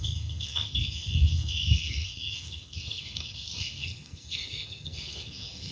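Birds chirping in the background over a low rumble, with a few faint clicks.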